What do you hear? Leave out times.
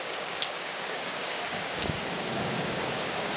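Heavy rain falling steadily.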